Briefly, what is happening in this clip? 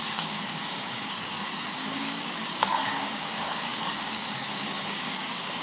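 Slices of banana tree stem deep-frying in hot oil in a small camping pot, with a steady sizzle throughout. A metal spoon stirring the slices clicks a few times against the pot.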